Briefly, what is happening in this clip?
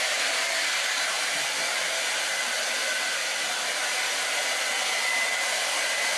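Blow dryer running steadily: a continuous rush of air with a thin steady whine in it.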